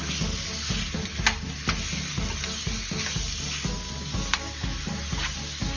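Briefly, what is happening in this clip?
Marinated chicken pieces sizzling in hot butter and sliced onion in a stainless steel pan.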